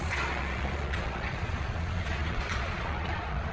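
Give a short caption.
Ice hockey play in an arena: a steady noisy rink background with four sharp clacks of sticks and puck.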